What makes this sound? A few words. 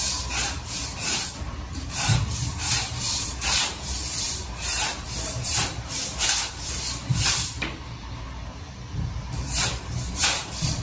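floor scraper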